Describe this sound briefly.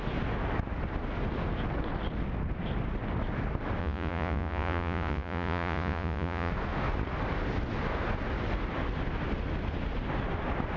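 Steady rush of airflow buffeting the onboard camera's microphone on a radio-controlled slope glider in flight, with no motor.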